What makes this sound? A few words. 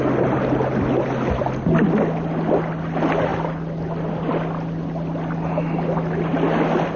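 water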